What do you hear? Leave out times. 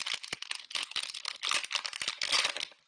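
Foil wrapper of a 2020 Donruss Football trading-card pack being torn open and crinkled by hand.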